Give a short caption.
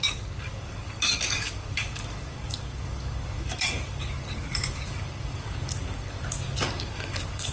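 Metal spoon and chopsticks clinking against a small glass bowl during eating.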